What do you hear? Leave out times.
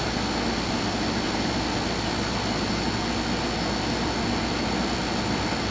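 A steady mechanical hum with a constant high whine over it, unchanging in level.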